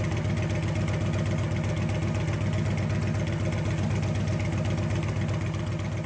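2014 Victory Cross Country's V-twin idling steadily through its de-baffled exhaust pipes, a loud, even low-pitched pulse. The sound fades out near the end.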